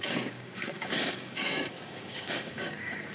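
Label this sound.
hoe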